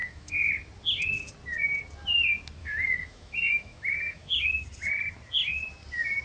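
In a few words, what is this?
bird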